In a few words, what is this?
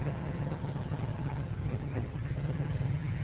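engine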